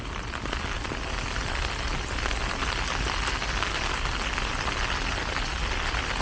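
Steady rain falling, with scattered faint raindrop ticks over an even hiss and a low rumble underneath.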